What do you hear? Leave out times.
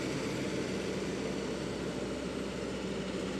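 Kobelco SK200-8 excavator's diesel engine running under load as the machine climbs on its tracks up a ramp onto a self-loader truck bed.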